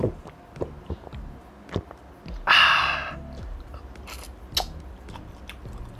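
Close-miked eating sounds: grilled chicken inasal bitten and chewed by hand, with scattered wet mouth clicks and one loud crackly bite-and-tear about two and a half seconds in.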